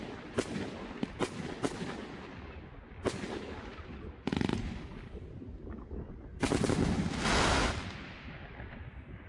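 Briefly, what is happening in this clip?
49-shot consumer firework cake firing.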